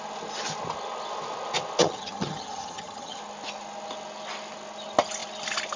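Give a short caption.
Espresso trickling and dripping from the groups of a two-group Gaggia lever espresso machine into paper cups, over a faint steady hum. Scattered light clicks and knocks come through.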